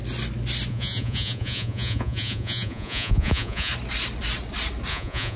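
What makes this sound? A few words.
spray bottle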